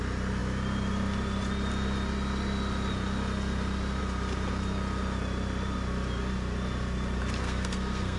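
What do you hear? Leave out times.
ATV engine running steadily under way, with a high whine that slowly rises and falls several times as the speed changes.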